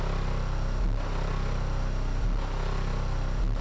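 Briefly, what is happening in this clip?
Very loud deep bass from a car audio system of twelve Sundown Audio Nightshade 18-inch subwoofers in a Ford Explorer, heard from outside the vehicle. The bass is held steady.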